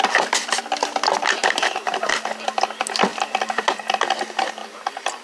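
Handling noise: irregular clicks, taps and light rustles as things are picked up and set down on a kitchen counter, with one sharper knock about two seconds in, over a low steady hum.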